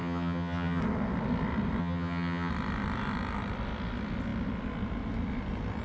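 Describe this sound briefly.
Small engines of radio-controlled racing boats running at speed on the water, a steady buzzing drone.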